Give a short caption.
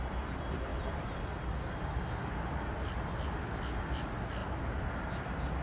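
Steady low rumble of distant aircraft and traffic.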